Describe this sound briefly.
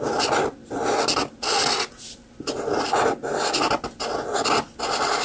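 Felt-tip marker writing cursive letters on paper: the tip scratches along in stroke after stroke, with brief gaps between strokes.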